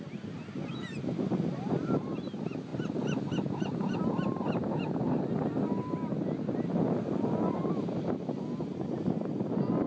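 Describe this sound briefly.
Steady surf and wind noise on the beach.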